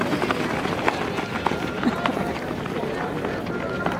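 Footsteps of a group of runners on a dirt track, scattered and overlapping, with people talking in the background.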